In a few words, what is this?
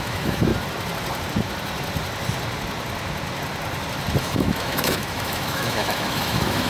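motor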